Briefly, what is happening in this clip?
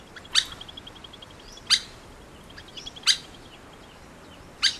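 Sirkeer malkoha calling.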